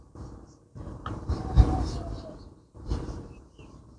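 A putter striking a golf ball once, a single short knock about two seconds in, over a faint outdoor background.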